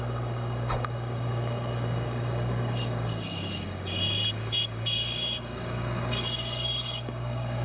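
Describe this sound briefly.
JCB 3DX backhoe loader's diesel engine running steadily as the machine drives along the road, with passing motorcycles.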